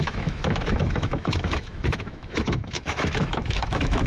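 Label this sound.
knocking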